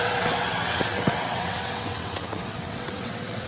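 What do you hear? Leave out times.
Vacuum cleaner running with a steady whine, pulling pet hair out of a car's interior.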